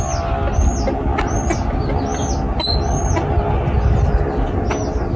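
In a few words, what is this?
bird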